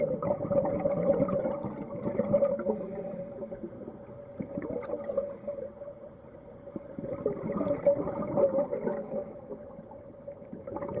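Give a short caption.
Scuba regulator breathing underwater.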